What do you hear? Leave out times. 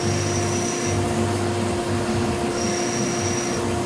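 CNC milling machine running a job.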